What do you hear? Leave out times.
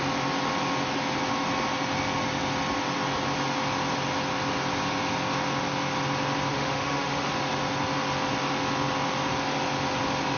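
Speedboat outboard motor running at a steady high cruising speed, a constant engine drone with the rush of the churning wake under it. The pitch holds steady throughout.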